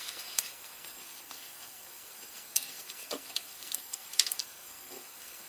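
Hands handling small craft pieces on a tabletop: scattered light clicks and taps with faint rustling, the sharpest click about four seconds in.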